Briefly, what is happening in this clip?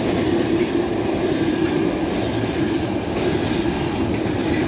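Container freight train's wagons rolling past close by: a steady, loud rumble and clatter of steel wheels on the rails.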